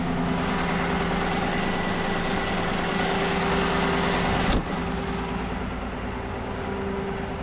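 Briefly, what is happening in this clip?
Kenworth rollback tow truck's diesel engine running as the truck pulls up and stops.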